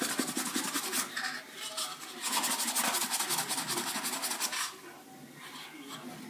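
Cloth rubbing on a plastic car turn-signal lens, polishing the faded plastic with toothpaste in circular strokes. The rubbing dips briefly about one and a half seconds in and stops about four and a half seconds in.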